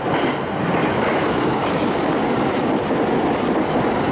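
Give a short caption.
JR West 287 series limited express electric train running through the station at speed.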